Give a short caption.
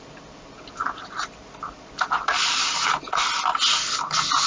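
Card and patterned paper being handled on a cutting mat.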